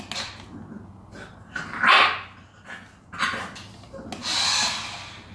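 French bulldog barking in short separate bursts at a remote-control toy car, the loudest bark about two seconds in.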